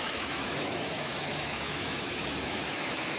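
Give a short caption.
High-pressure water jet from a pressure-washer lance spraying against the tarpaulin curtain side of a truck trailer.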